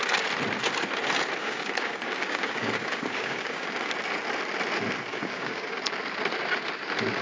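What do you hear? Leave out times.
Rain pattering on a car's roof and windshield, heard from inside the car: a steady hiss full of fine drop ticks.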